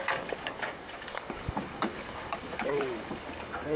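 Scattered light clicks and clanks from draft horses' harness and the hitched horse-drawn implements, with a short voice-like call about three-quarters of the way through.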